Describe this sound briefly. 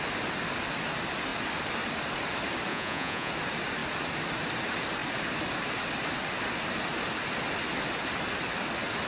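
Steady rush of river water pouring over and below a waterfall, an even wash of noise that does not change.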